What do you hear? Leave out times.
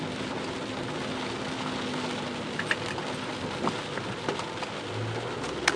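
Rain on a moving car, heard from inside the cabin: a steady hiss with a few sharp ticks scattered through it.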